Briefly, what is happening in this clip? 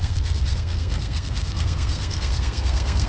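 Percussion ensemble making faint, steady rubbing sounds.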